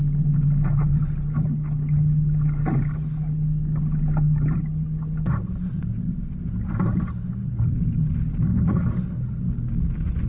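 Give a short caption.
Waves slapping against a fishing boat's hull on rough, choppy water, irregular thumps over a steady low hum.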